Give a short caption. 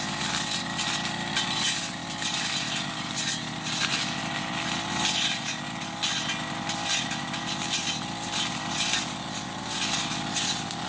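Backpack brush cutter engine running at steady high speed, its pitch sagging briefly now and then under load. Its blade makes frequent short hits as it slashes through grass and undergrowth.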